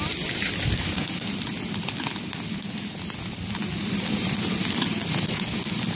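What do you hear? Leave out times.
Dried fish grilling on a metal plate over a wood fire: scattered crackles and pops over a steady high-pitched hiss.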